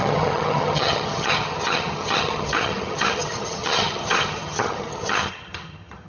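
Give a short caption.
Kitchen knife chopping a carrot into strips on a plastic cutting board.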